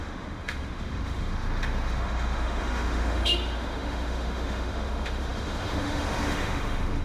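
A motor vehicle passing on a narrow street, its low engine rumble swelling and easing, with a short high-pitched beep about three seconds in. Faint regular footstep ticks run underneath.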